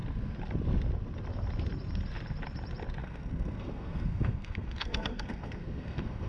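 Wind buffeting the microphone of a GoPro action camera on a moving bicycle, a steady low rumble with rolling tyre noise, and a quick cluster of sharp clicks or rattles a little past the middle.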